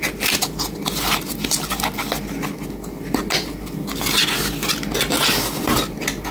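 Small cardboard tarot tuck box handled and opened by hand: scattered papery scrapes and light clicks as the flap is worked open and the booklet is slid out.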